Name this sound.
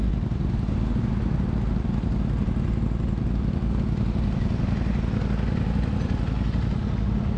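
motorcycle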